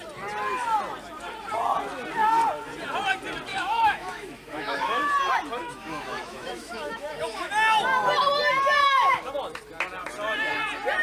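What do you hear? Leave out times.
Small crowd of spectators and players shouting and cheering without clear words after a goal.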